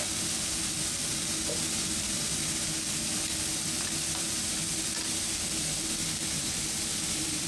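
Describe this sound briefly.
Beef burger patties sizzling on a ribbed grill plate, a steady hiss over a low hum, with a few sharp clicks of metal utensils on the grill.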